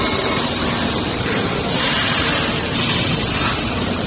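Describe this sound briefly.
CDD20-30 electric pallet stacker's hydraulic lift running as it raises a heavy load on its mast and later lowers it: a steady motor drone with hiss.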